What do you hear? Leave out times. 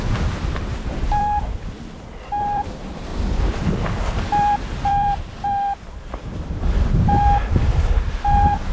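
Wind buffeting the microphone during a paraglider flight, a gusting rumble that rises and falls.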